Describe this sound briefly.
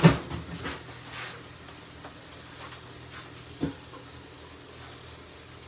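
A few light knocks and clinks of kitchenware, a stainless steel mixing bowl handled on a glass cooktop beside a frying pan.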